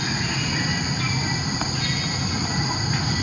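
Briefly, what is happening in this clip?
Steady, high-pitched insect chorus of cicadas or crickets, with a pulsing insect call joining in for a few stretches.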